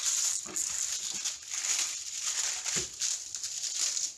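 Hands smoothing and pressing a diamond painting canvas flat under its clear plastic cover film, a continuous crinkling and rustling of the plastic that stops near the end.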